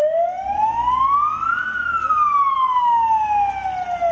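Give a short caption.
Ambulance siren wailing loudly.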